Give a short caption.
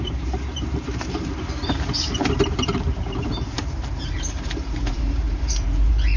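Hamsters running and scrabbling in a red plastic exercise wheel: a patter of small feet and the spinning wheel rattling over a low rumble, with many scattered clicks and taps.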